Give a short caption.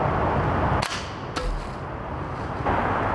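Stoeger S4000-E .22 break-barrel pellet rifle firing.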